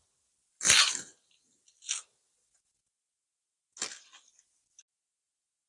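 Flag halyard rope being hauled down the flagpole: three short scraping sounds about a second, one and a half and three and a half seconds in, the first the loudest.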